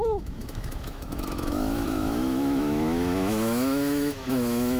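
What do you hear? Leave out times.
KTM EXC 300's single-cylinder two-stroke engine being ridden, its pitch climbing and falling in repeated sweeps as the rider works the throttle.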